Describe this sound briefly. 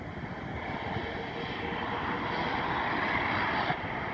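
Airbus A380-842's four Rolls-Royce Trent 900 turbofans at taxi power.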